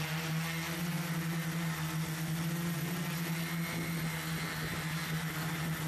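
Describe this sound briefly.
Multirotor drone's motors and propellers humming steadily at close range, picked up by the camera riding on the drone.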